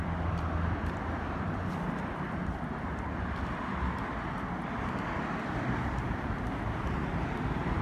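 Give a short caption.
Road traffic: a steady hum of car engines and tyre noise.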